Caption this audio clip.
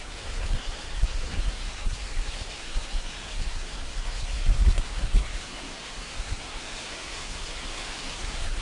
Soundscapes > Nature
Vlodrop-forest-ambience
This recording was made outside a wooden house in Vlodrop, in the Netherlands. It starts a bit windy, but there a many good trees dancing in the wind. Starting around minute 02:20, I come close to flowers and one can hear the bees coming and going.
forest, insects, trees, bees, nature